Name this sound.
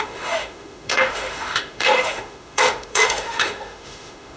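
spoon and pan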